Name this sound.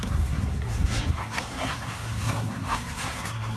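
dog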